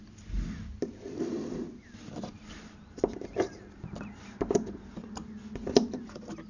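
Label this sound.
paint pans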